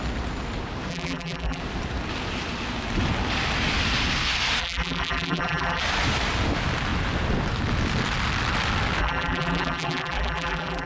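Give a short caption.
Rainy city street: wind rumbling on the microphone over a steady wet hiss.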